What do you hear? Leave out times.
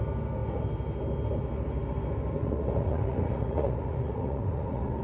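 JR East E259 series Narita Express electric train running at speed: a steady rumble of wheels on rail and running gear.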